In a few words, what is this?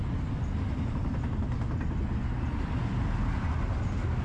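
train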